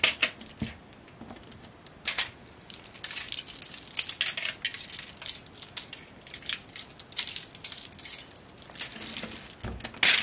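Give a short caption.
Aluminum foil on a baking sheet crinkling and rustling in irregular bursts as hands spread and turn oiled, thinly sliced potatoes over it.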